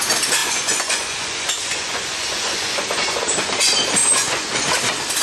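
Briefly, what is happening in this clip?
Freight train of hopper cars rolling past close by.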